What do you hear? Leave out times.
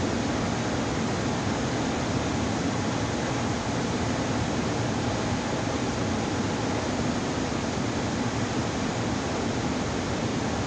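Water rushing steadily through the open sluice gates of a river weir and churning in the basin below, the river running high in the rainy season.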